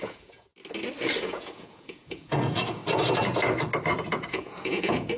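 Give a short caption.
Scraping and rubbing of a Whiteline polyurethane control arm bushing being forced onto a Subaru's front control arm shaft while a pry bar levers the transmission crossmember aside for clearance.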